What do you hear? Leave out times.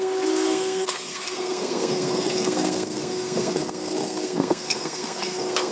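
Steel fabrication noise in quick cuts: clanks and knocks of heavy cut steel plates being handled and light hammer taps on steel.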